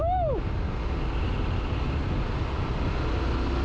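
Yamaha Ténéré 700's parallel-twin engine running under way, with steady wind rush on the microphone. A short tone rises and falls right at the start.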